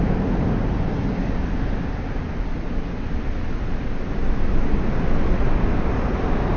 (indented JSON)
{
  "title": "Dinant, Belgium - Charlemagne bridge",
  "date": "2017-09-29 10:35:00",
  "description": "Sound of people driving above, from the inside of the bridge. Its the tallest bridge of Belgium.",
  "latitude": "50.24",
  "longitude": "4.92",
  "altitude": "113",
  "timezone": "Europe/Brussels"
}